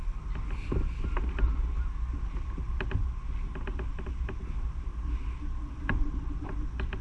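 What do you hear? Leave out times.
Motorcycle riding with a steady low rumble of engine and wind on the microphone, and scattered light clicks or ticks.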